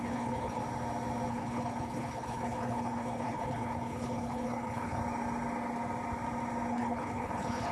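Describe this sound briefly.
Siemens iQ700 front-loading washing machine on its final spin at 1200 rpm: a steady hum with several held tones.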